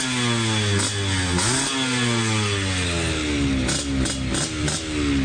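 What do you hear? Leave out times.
Yamaha DT125 two-stroke single with a tuned expansion-chamber pipe, revved in quick repeated throttle blips.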